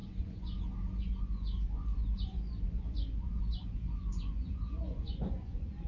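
A bird repeating a short high chirp, about two to three a second, over a steady low rumble; a brief lower call slides in about five seconds in.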